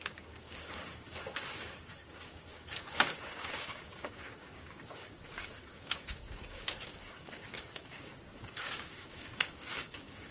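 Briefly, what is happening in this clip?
Leafy branches rustling and twigs snapping sharply now and then as they are pushed and woven into a stick frame by hand. A small bird chirps in the background in short runs of quick rising notes, repeated several times.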